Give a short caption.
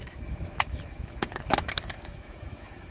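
A car rolling slowly over objects, with repeated sharp cracks and snaps of things breaking under the tyre over the car's low rumble.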